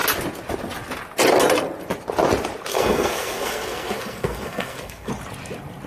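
A Boston terrier jumping into an above-ground pool: one big splash about a second in, a couple of smaller splashes, then water sloshing as it swims.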